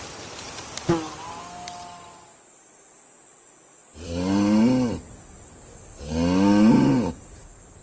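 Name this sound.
cow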